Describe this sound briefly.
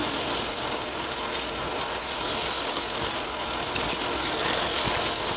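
Steady low background rumble, over which come faint scratching, rustling and small ticks as cloth strips and a plastic bottle cap are handled and worked with a thin metal tool.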